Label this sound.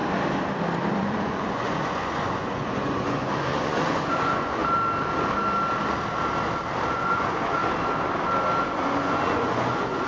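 reversing alarm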